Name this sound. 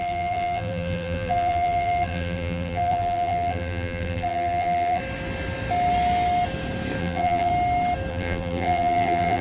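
crossing alarm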